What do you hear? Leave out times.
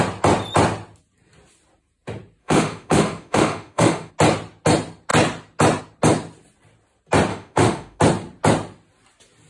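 Mallet blows on the oak back rail of a Victorian desk chair, driving it down onto freshly glued spindle joints.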